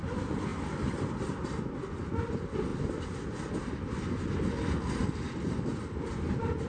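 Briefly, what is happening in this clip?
Container wagons of a freight train rolling past at speed, a steady rumble of steel wheels on the rails with irregular clicking and clattering.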